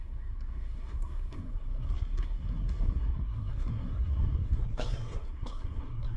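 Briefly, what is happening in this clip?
Coach engine running with a steady low rumble heard inside the cabin, with a couple of sharp clicks.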